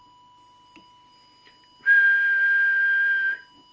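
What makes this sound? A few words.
whistle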